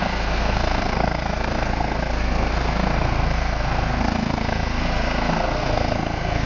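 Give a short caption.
Helicopter running close by, its rotor and engine a loud, steady noise.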